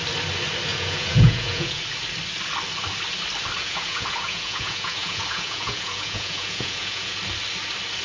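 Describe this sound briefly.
Blue whiting frying in hot oil in a frying pan, a steady sizzle.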